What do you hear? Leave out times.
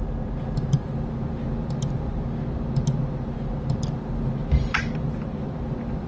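Computer mouse clicks and keyboard key presses, scattered and irregular, with a few louder knocks, over a steady low electrical hum.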